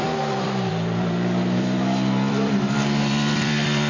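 Classic 500 cc racing motorcycle accelerating hard as it approaches and passes, getting louder. Its engine pitch drops sharply about a second in and again near the end as it shifts up a gear, then holds under full throttle.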